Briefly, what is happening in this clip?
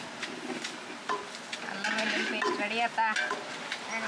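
Stirring and pounding at a cooking pot.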